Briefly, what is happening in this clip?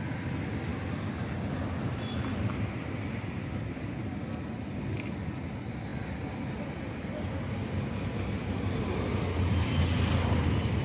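Road traffic on a bridge, with motor scooters and motorcycles passing.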